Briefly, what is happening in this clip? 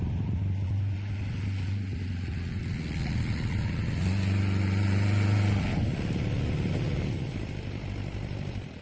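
Fiat 72-93 tractor's diesel engine running, growing louder as it drives closer.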